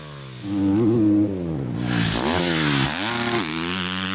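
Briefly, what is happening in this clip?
Motocross bike engine revving hard around the track, its pitch climbing and dropping again and again as the rider accelerates, shifts and backs off for corners and jumps.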